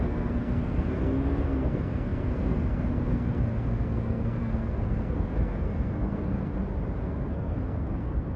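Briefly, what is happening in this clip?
Bajaj Pulsar NS motorcycle's single-cylinder engine running under way at a steady cruise, mixed with road and wind noise.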